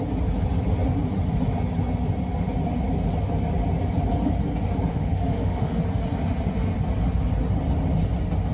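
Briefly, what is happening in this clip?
Class 456 electric multiple unit on the move.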